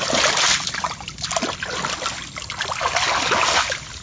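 Water splashing and sloshing in a shallow muddy pool as hands churn through it while groping for fish, in irregular surges, loudest about half a second in and again around three seconds in.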